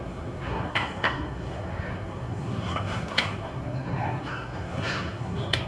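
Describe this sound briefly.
Chicken soup at a rolling boil in a stainless steel pot: irregular bubbling and splashing, with a few sharp clicks and pops scattered through it.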